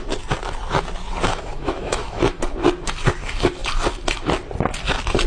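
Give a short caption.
Close-miked crunching and chewing of soft ice, a dense, unbroken run of crackling crunches.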